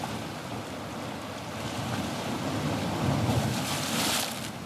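Wind buffeting the microphone over the rushing, churning water of a cruise ship's wake, with a louder hissing swell about four seconds in.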